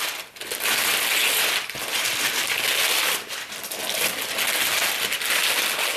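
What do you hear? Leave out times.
Gift wrapping paper being torn off a box and crumpled by hand, a loud run of rustling and ripping bursts with brief pauses.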